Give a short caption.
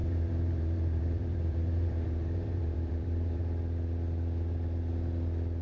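Cessna 172's piston engine and propeller running with a steady, even drone, heard from inside the cockpit.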